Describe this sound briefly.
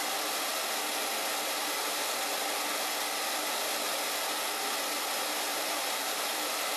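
A shop vacuum runs steadily.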